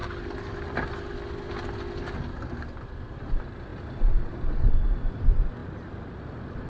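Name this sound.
traffic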